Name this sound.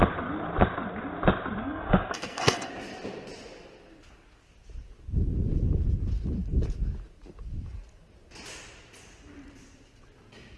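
footsteps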